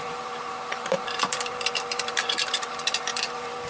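Scattered light clicks and ticks from speaker cables and the Lepai amplifier being handled while the speakers are swapped, the sharpest click about a second in, over a faint steady hum.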